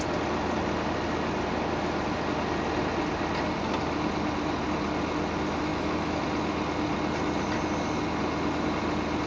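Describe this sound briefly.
Volvo FM 330 truck's diesel engine running steadily at idle, powering the hydraulics of a skip-loader whose arms are being lowered over a skip container.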